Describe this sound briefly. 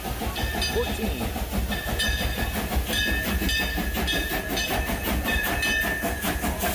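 Narrow-gauge steam locomotive pulling its passenger cars into the station, hissing steam over a heavy rumble.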